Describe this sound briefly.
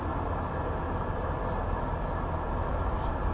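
Ultralight aircraft engine running steadily, heard from inside the open cockpit while the aircraft rolls on the ground, with a low hum under a wide rushing noise.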